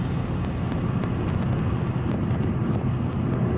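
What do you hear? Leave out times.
Steady road and engine noise heard from inside a moving car on a highway.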